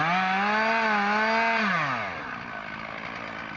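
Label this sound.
chainsaw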